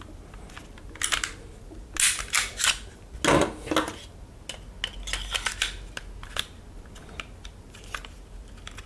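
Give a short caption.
Sharp metallic clicks and clacks of a Walther pistol slide being handled and worked onto a frame's rails.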